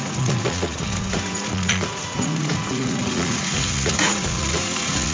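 Sliced brinjal with onion, tomato and added water sizzling and simmering in a nonstick kadai while a steel spoon stirs it through.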